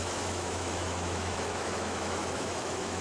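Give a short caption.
A Class 142 Pacer diesel railbus.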